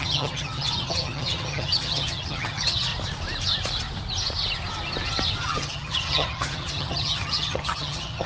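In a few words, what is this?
birds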